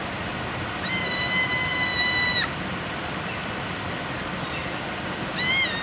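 Nubian ibex kid bleating: one long, high, steady bleat, then a shorter one near the end that rises and falls.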